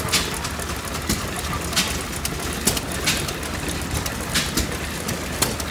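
1923 International Harvester McCormick-Deering 1.5 HP hit-and-miss engine running and belt-driving a water pump. Water gushes steadily into a metal trough, and sharp clacks come at irregular intervals.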